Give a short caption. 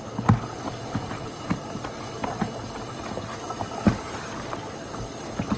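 Flour dough being kneaded by hand in a plastic bowl on a counter.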